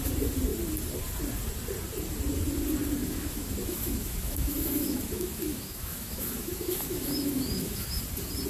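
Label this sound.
pigeon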